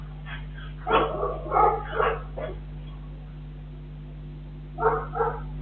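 Dog barking: three short barks about a second in, then two more about five seconds in, over a steady low hum, heard through a security camera's microphone.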